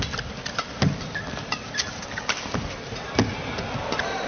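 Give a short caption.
Badminton rallies: rackets striking a shuttlecock in sharp, irregular clicks, with half a dozen short squeaks of shoes twisting on the hall floor.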